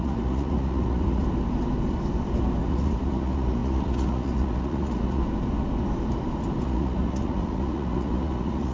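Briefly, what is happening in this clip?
Cabin noise of a Boeing 737-800 taxiing, heard from a window seat over the wing: a steady deep rumble from the idling CFM56-7B engines and the rolling aircraft.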